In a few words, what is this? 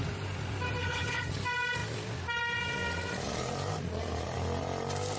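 vehicle horn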